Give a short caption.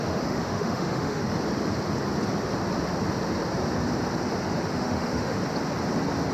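Steady rush of a stream pouring over a low weir, the water high and fast after heavy rain.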